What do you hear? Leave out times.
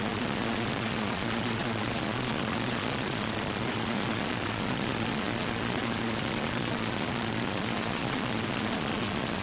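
Front-engine dragster's engine idling steadily through open zoomie headers, heard up close from on board, a loud even rumble that holds one pitch.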